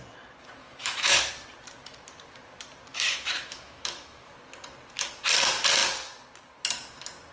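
Cordless impact driver with an 8 mm socket run in several short bursts, the longest and loudest about five and a half seconds in, snugging the screws of an aluminium split-cap brake lever clamp.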